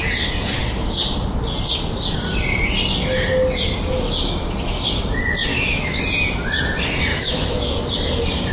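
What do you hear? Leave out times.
Birds singing and chirping.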